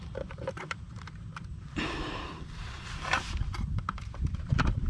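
Scattered plastic clicks and knocks from a weatherproof outdoor outlet's in-use cover being handled and an extension cord plug being pushed into the outlet, with a brief scraping sound about two seconds in, over a low rumble.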